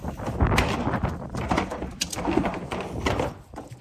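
Plastic wheeled trash bin being handled and moved, giving a run of irregular knocks and rattles over a low rumble, fading out near the end.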